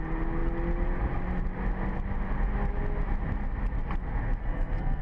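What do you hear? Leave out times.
MINI Cooper GP's four-cylinder engine heard from inside the cabin, revving hard through the gears. The pitch climbs steadily and falls back at each upshift or lift for a corner, again and again, with occasional sharp clicks and rattles in the cabin.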